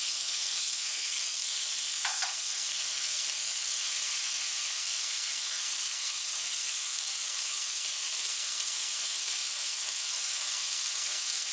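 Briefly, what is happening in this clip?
Sliced pork sizzling in a frying pan with a steady hiss, stirred with a wooden spatula that scrapes and taps the pan now and then.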